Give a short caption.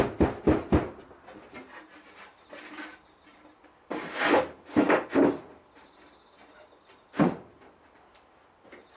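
Knocks on wood: a quick, even run of about seven sharp knocks.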